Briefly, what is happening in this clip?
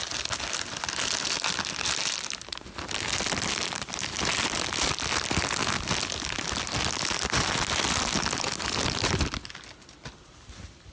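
Packaging crinkling and rustling, with some tearing, as a plush toy is unwrapped.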